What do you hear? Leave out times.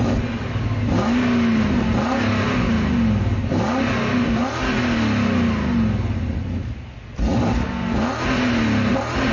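BMW E39 M5's V8 revved repeatedly through its quad-tip exhaust in three long bursts of quick blips with short pauses between.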